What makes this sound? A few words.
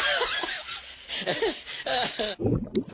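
dog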